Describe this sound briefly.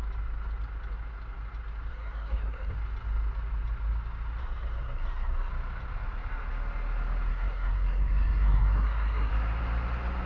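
Diesel engine of a Mitsubishi Fuso truck running while driving, heard from inside the cab, with a steady low rumble and road noise.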